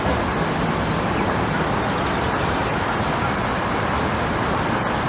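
Steady low rumble and hiss of outdoor background noise, with a few faint high chirps.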